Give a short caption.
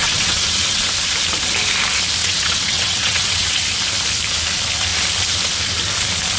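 Whole fish shallow-frying in hot oil in a wok: a steady sizzle with fine crackling and spitting.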